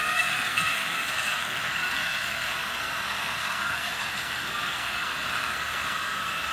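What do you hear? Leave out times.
Model train running on its track.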